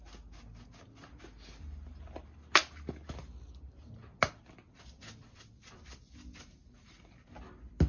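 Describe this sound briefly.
Spice containers being handled and shaken over a foil pan of pasta: a few sharp clicks and knocks.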